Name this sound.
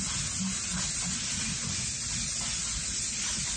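aerosol spray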